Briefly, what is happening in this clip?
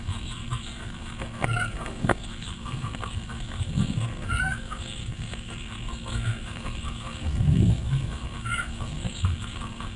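Chickens clucking off and on in short rising calls, with intermittent low rumbles mixed in.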